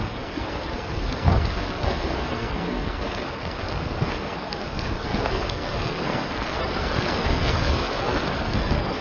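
Fast, high creek water rushing through class I–II riffles around a kayak: a steady wash of whitewater splashing at the hull, a little louder in the second half, with wind rumble on the microphone.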